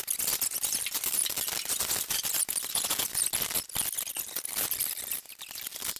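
Dense, rapid clicking and light metallic rattling from hand tools at work, easing off somewhat near the end.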